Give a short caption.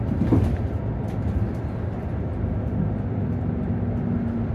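Inside a Nissan Diesel PKG-RA274MAN city bus on the move: steady diesel engine and road rumble, with the engine note strengthening and fading several times as the bus accelerates and eases off.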